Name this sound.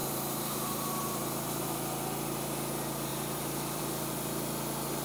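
sawmill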